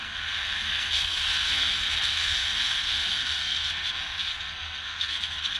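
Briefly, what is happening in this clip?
Skis hissing and scraping over packed snow, with wind rushing past, on a fast downhill run.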